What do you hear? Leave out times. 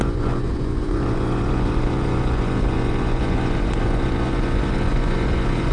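Yamaha R15M's 155 cc single-cylinder engine through an SC Project full-system exhaust, pulling steadily at highway speed, its pitch rising slowly as the bike accelerates.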